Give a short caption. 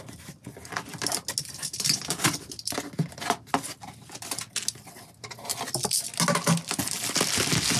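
A utility knife slicing through packing tape on a cardboard box, with tape tearing and cardboard scraping in irregular bursts.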